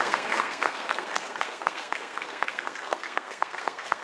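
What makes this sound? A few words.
applause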